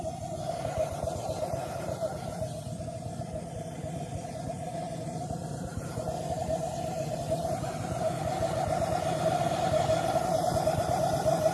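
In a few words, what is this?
pressure jet engine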